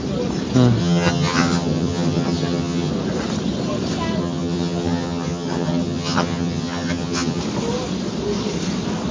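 A steady low drone, even and unbroken throughout, with a short spoken "uh-huh" about half a second in.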